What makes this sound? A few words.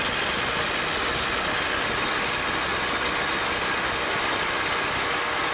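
impact driver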